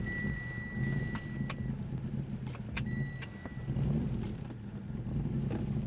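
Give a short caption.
Car engine running with a steady low rumble that swells and eases, heard from inside the cabin.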